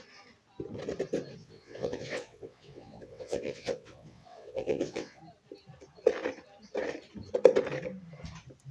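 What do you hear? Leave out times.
Hands scraping and scooping the stringy pulp and seeds out of a hollowed pumpkin while a plastic carrier bag crinkles, in a long run of irregular scrapes and rustles.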